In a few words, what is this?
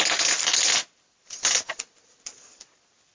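chewing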